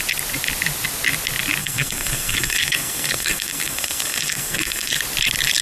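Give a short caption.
Underwater, a run of rapid clicks and scratches as the camera housing knocks and scrapes over the stony seabed.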